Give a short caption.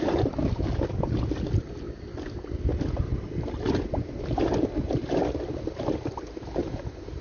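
Small waves lapping and slapping irregularly against the hull of an inflatable boat, with a low wind rumble on the microphone underneath.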